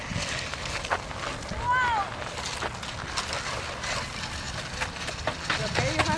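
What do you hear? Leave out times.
Young children's voices.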